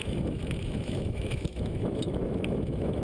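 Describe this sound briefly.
Wind buffeting the microphone while a mountain bike rides over dirt singletrack, with tyres crunching and the bike's parts rattling.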